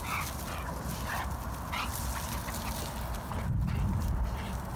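A dog giving a few short high whines or yips while playing. About three and a half seconds in there is a low rumble, the loudest sound here.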